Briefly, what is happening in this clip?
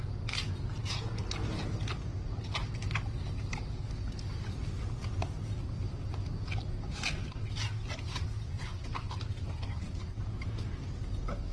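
Giant panda biting and chewing an apple: irregular crisp crunches and smacking, scattered through, over a steady low hum.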